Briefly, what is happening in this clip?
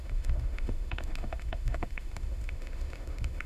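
Muffled underwater sound picked up by a submerged camera: a steady low rumble of moving water, with scattered sharp clicks and knocks.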